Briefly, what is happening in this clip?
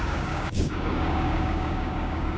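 Fiat 70 forklift's engine running steadily as it slowly pulls a heavy machine off a trailer.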